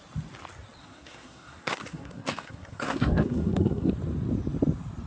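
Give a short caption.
Footsteps on a gravel path.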